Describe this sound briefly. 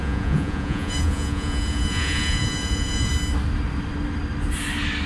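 Interior running noise of a KVB B80D light-rail car slowing into a station.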